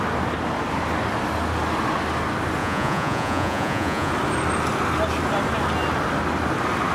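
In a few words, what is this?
traffic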